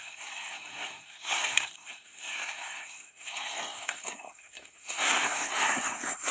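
Hands packing crumbly soil and dry leaf litter into a thin plastic bag: irregular rustling of the plastic and crunching of dry leaves and soil, louder about four and a half seconds in.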